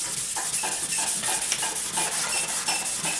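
A red Scotch-Brite pad scrubbed by hand back and forth over a powder-coated aluminum license plate blank, in quick even strokes about three a second. This is the scuffing that takes off the glossy finish so that paint will bond.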